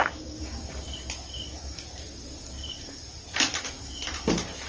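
Drinking juice from a glass bottle: a swallow near the start, then a sharp click about three and a half seconds in as the bottle is set down, and a soft thump a second later. Faint short high chirps repeat in the background about every second and a half.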